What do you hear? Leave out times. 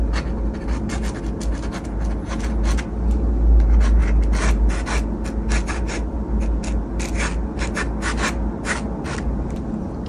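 Ink pen scratching across paper in many quick, short strokes as lines are drawn.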